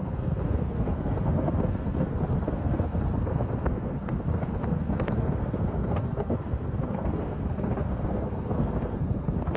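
Wind buffeting the microphone over the steady road and engine noise of a vehicle driving fast, a loud continuous rumble with a few small knocks.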